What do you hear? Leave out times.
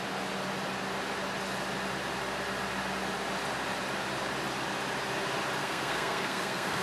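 Claas Jaguar 860 forage harvester's diesel engine running steadily as the machine drives slowly forward, its drone growing gradually louder as it approaches.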